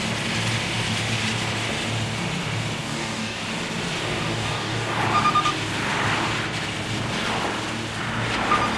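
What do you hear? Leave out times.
Steady engine hum of heavy machinery running, with noise over it and several irregular louder knocks and clanks.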